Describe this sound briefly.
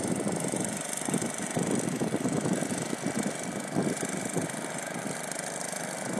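A motor engine running steadily with a constant hum.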